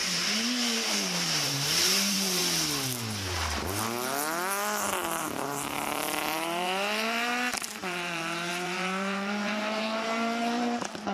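Peugeot 306 rally car's four-cylinder engine at full competition pace: the revs drop and flare several times as it brakes and downshifts into a tight corner, then climb hard as it accelerates away, with an upshift partway through. The sound cuts off suddenly near the end.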